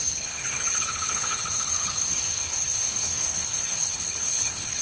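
Steady high-pitched chorus of chirping insects, with a faint falling trill about a second in.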